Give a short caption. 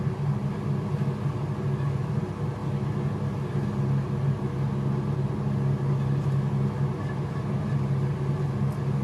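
A steady low mechanical hum.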